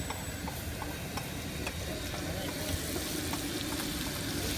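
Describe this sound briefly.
Red beans in oily sauce sizzling on a large flat metal griddle. A metal ladle stirs and scrapes through them with small scattered clicks against the metal.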